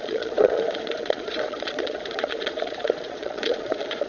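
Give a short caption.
Muffled underwater noise picked up through an action camera's waterproof housing.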